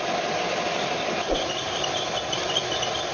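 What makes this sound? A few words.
spray gun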